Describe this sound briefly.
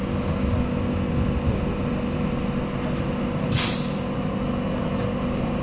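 Electric commuter train running, heard from inside the passenger car.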